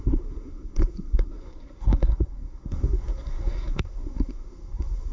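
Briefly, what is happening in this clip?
Muffled underwater water noise heard through a waterproof camera housing: low rumbling and gurgling of moving water and bubbles, broken by many sharp knocks and clicks.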